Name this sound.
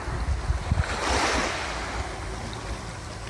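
sea waves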